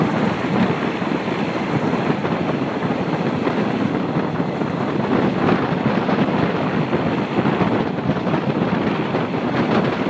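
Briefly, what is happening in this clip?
Wind rushing over the microphone held out of a moving passenger train's window, mixed with the train's running noise; a steady loud rumble with small swings in level.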